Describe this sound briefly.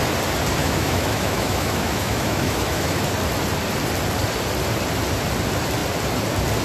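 Heavy rain pouring steadily onto wet concrete paving and palm fronds.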